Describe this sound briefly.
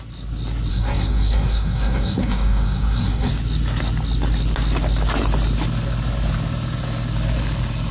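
Insects chirping outdoors in a steady, rapid, high-pitched pulsing.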